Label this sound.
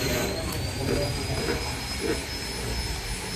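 motor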